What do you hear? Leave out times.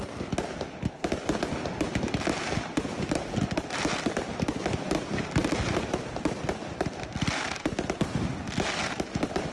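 Fireworks display.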